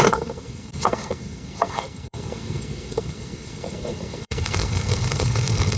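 A kitchen knife knocking on a thick wooden cutting board, three sharp chops with the first the loudest, then faint small handling sounds. Near the end a steady low rumble comes in.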